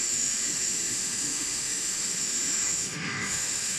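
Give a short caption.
TR-1530 CNC router spindle carving a relief into a wooden block: a steady high whine over the rasp of the bit cutting wood.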